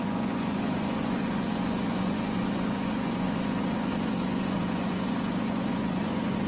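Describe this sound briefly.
Helicopter's engine and rotor running steadily in flight, heard from inside the cabin as a constant drone.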